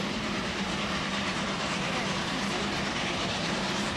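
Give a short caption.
Ex-Southern Railway USA tank steam locomotive approaching from a distance with its train.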